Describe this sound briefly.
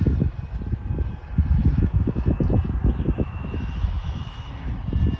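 High whine of an RC airplane's 2216 brushless electric motor on 4S swinging a 10x7 propeller, flying overhead.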